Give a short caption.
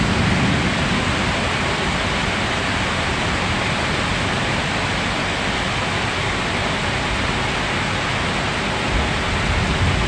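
Steady rain hissing on a city street.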